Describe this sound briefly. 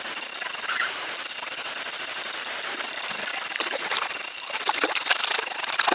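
Fishing reel being cranked to retrieve a lure.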